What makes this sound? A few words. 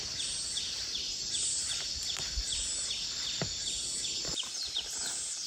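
bird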